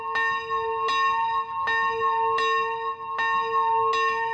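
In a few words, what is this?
church bell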